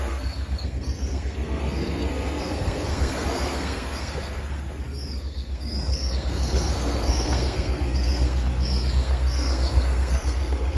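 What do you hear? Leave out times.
Small waves washing against shoreline rocks.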